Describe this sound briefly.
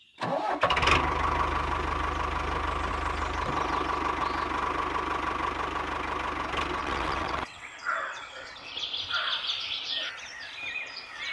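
A steady engine running sound in two long stretches.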